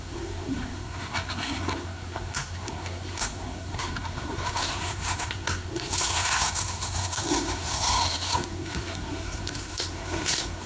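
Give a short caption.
Scalpel blade scratching and scraping at painted watercolour paper in short bursts, with a few sharp light taps.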